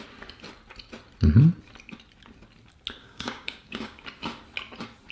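Mouth chewing a crunchy milk chocolate Mikado biscuit stick: a run of small, scattered crunches and clicks. About a second in comes a short hum with rising pitch.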